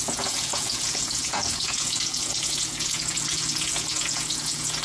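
Egg frying in bacon grease in a wok, sizzling with many small crackles, while a wooden spatula stirs and pushes it around the pan.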